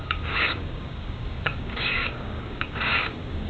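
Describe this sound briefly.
Pocket knife blade drawn across a hand-held sharpening plate: faint, short scraping strokes repeated more than a dozen times, with small clicks between them.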